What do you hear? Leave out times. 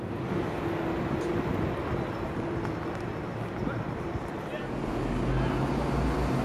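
Busy city street ambience: road traffic running past.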